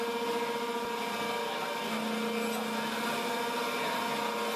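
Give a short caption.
The spindle of a CNC vertical machining center running with a steady whine of several tones that waver slightly in pitch: the noise of its worn spindle bearings.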